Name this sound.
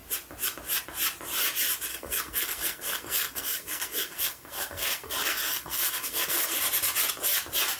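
paintbrush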